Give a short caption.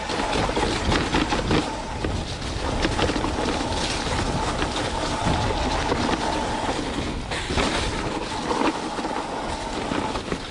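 Mountain bike riding fast down a dirt singletrack: knobby tyres rumbling over dirt and roots, with the bike rattling and clattering over the bumps and wind rushing over the camera microphone.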